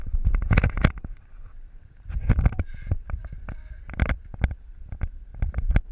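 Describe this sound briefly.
Wind rushing over and buffeting a body-mounted action camera's microphone in heavy gusts as the bungy jumper swings and bounces on the cord.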